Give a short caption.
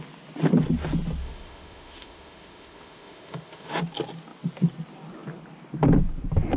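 Handling noises inside the Monotracer's enclosed cockpit: irregular knocks, clunks and rustles as the rider works the controls.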